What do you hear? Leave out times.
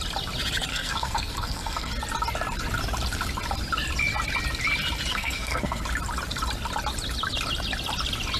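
Shallow forest creek trickling steadily, with small birds singing short chirping phrases on and off throughout, over a low steady rumble.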